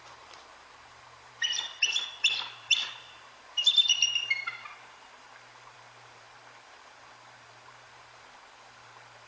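Bald eagle calling: four sharp, high piping notes about half a second apart, then a quicker burst of chattering notes that fall in pitch at the end.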